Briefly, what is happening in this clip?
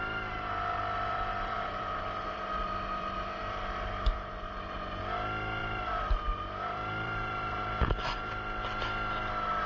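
15-horsepower outboard motor running at cruising speed, driving a wooden longboat along a river.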